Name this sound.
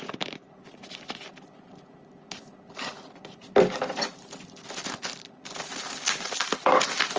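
tissue paper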